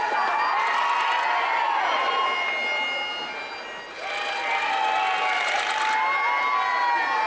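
Crowd of onlookers cheering and calling out, with patches of clapping; the noise dips briefly near the middle and then swells again.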